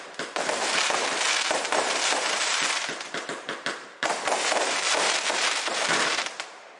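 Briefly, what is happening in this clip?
A 200-shot automatic firework cake firing its finale.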